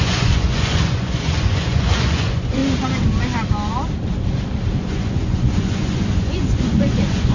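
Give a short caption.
Storm noise heard from inside a moving truck's cabin: a steady low rumble of road and wind noise.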